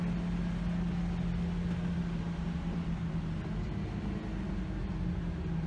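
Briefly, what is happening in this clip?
Scania OmniCity bus heard from inside the passenger saloon while under way: the diesel engine running steadily over road noise.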